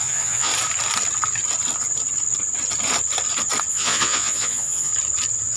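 Steady high-pitched drone of insects such as cicadas or crickets, with scattered rustling and crinkling as a clear plastic bag is handled.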